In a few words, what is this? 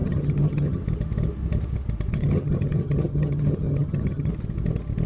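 car engine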